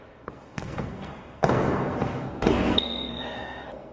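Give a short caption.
Sneakers stomping and sliding on a tiled hallway floor.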